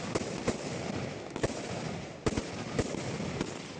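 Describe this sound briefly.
Fireworks going off without a break.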